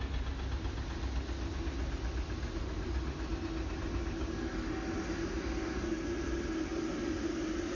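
Excavator's diesel engine idling, heard from inside the cab. A taxiing Boeing 747-8 freighter's jet engines grow louder from about halfway as it passes close by.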